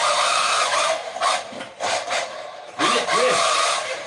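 Small 1/16-scale brushless RC drift car driven on carpet in several short throttle bursts, the longest about three seconds in: a whirring motor-and-gear whine with the rasping scrub of hard drift tyres.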